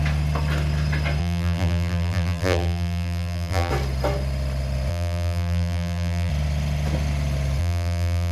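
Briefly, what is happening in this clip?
Volvo ECR48 compact excavator's diesel engine running steadily as the machine slews and works its arm.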